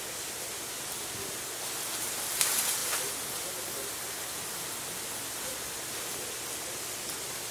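Steady outdoor background hiss, with a brief sharp crackle about two and a half seconds in.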